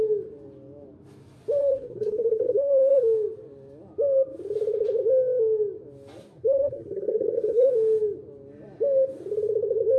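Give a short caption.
A caged collared dove (Indonesian puter) coos over and over.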